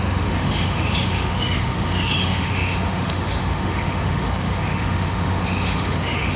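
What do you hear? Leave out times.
Steady rush of a forest stream, with small birds chirping in short, scattered calls throughout.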